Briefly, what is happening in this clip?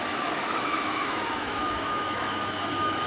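JR East 209 series electric commuter train standing at the platform with a steady high whine.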